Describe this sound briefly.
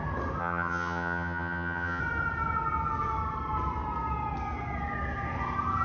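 Emergency vehicle siren wailing.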